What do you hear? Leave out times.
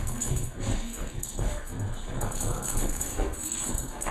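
A Boston terrier playing rough with a plush toy on carpet: irregular scuffling and thuds from paws and toy, with a few short dog noises.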